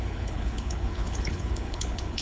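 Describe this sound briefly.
Floured salmon croquettes frying in oil in a skillet: a faint, irregular crackle of small pops. The oil is still coming up to heat.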